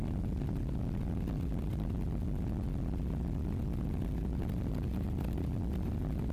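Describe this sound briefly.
Wind buffeting the microphone of a camera mounted on the rear wing of a moving car: a loud, steady low rumble.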